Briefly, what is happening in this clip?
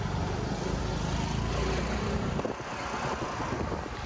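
Scooter riding along a road.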